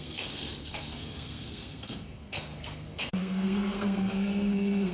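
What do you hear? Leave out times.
Scattered sharp metallic clinks from rebar-tying work, steel bars and hand tools knocking, over a steady low drone.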